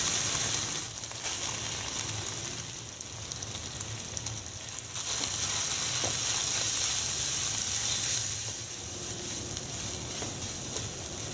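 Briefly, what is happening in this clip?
Chef's knife chopping an onion on a plastic cutting board in a quick run of sharp cuts.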